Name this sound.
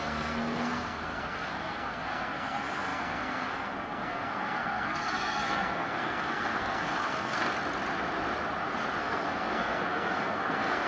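tram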